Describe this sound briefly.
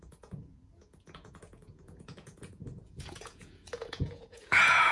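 A person gulping water from a plastic bottle.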